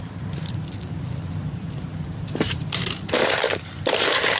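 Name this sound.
beads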